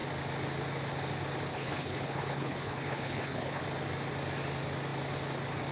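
Pressure washer's engine running steadily with a constant hum, under the hiss of the high-pressure hot-water spray hitting concrete.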